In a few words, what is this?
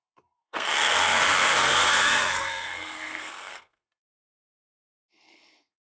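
power tool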